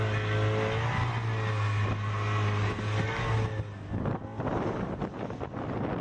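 A boat's outboard motor running steadily at speed, a constant low hum. About three and a half seconds in, wind buffeting the microphone and water slapping and splashing against the hull come to the fore over the motor.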